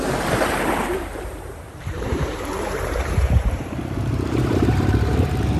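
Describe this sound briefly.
Small waves washing in clear shallows, with wind rumbling on the microphone.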